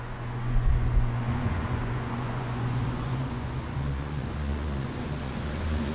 Coenhavenweg, Amsterdam, Nederland - Wasted Sound De Ring
The wasted sound of the Amsterdam ring road.
6 November 2019, 13:29